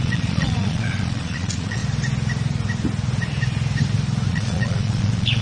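Outdoor ambience on a golf tee: a steady low rumble under a faint, short high chirp that repeats about three times a second, with faint distant voices.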